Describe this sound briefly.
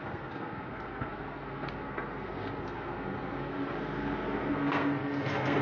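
Hands handling a cardboard shipping box and its plastic-bagged contents.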